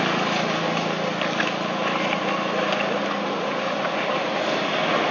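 Steady drone of a distant engine over outdoor background noise, swelling slightly near the end.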